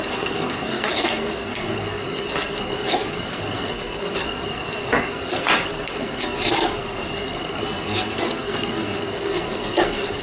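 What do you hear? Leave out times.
Hand carving gouge cutting into the wooden front of an organ key.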